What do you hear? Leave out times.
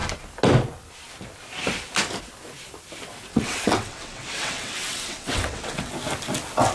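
A large OSB sheet being handled and set against timber wall studs: irregular thuds and knocks of board on wood.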